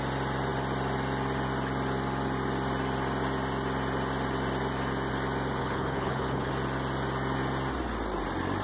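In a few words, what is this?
tractor engine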